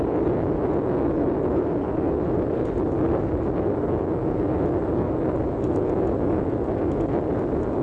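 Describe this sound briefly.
Steady drone of a car in motion, road and engine noise heard from inside the cabin.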